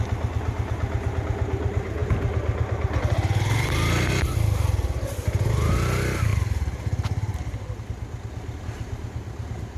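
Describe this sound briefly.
Motorcycle engine running at low speed as the bike rolls along.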